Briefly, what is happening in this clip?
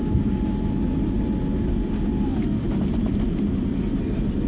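Cabin noise inside a Boeing 787-9 rolling down the runway after touchdown: a steady low rumble from the wheels on the runway and the engines.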